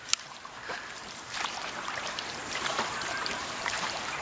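Dragon boat paddles dipping and pulling through the water, a steady wash of water noise with scattered clicks and knocks.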